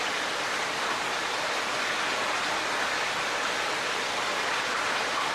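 Steady rush of splashing water from a koi pond's filtration system, running again after being shut down.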